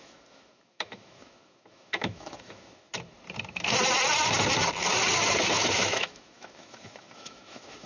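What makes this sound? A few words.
power driver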